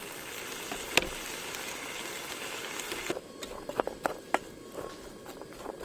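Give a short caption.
Food frying in a pan on a camping stove: a steady sizzling hiss.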